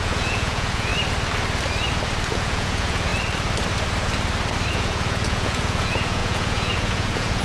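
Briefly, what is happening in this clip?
Steady light rain pattering in woodland, with scattered drips over a low, steady rumble.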